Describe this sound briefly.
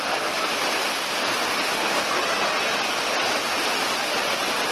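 Artificial waves in a wave pool churning and breaking, a steady loud rush of water, with bathers' voices mixed in.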